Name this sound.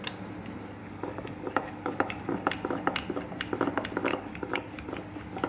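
rolling pin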